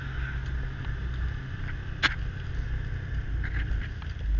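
Steady low rumble of a towed sled travelling over packed snow, heard from the towing end, with one sharp click a little past two seconds in.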